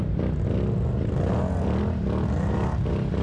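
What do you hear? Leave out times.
ATV engine running steadily while riding, with clattering and knocks from the machine throughout.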